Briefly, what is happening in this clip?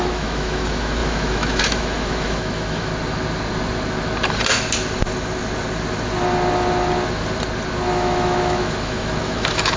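TIG welding torch striking short arcs to tack-weld steel rods of a grill grate in a jig.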